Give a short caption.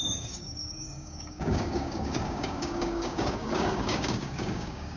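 Automated side-loader garbage truck at work: the diesel engine revs up and down with the lifting arm's hydraulics, air brakes hiss several times, and knocks come from the arm and carts.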